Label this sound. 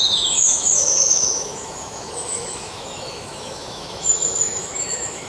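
ambience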